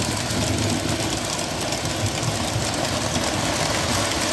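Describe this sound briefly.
Lionel electric model trains running on tubular three-rail track: steady running noise of the locomotive motors and wheels on the rails.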